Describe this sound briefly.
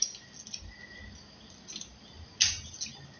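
Shell of a boiled egg being cracked and peeled by hand: scattered small clicks and crackles, with a few longer crackling bursts.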